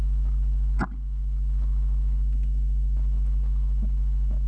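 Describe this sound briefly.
Loud steady electrical mains hum, a low 50 Hz buzz with its overtones, picked up by the recording's microphone.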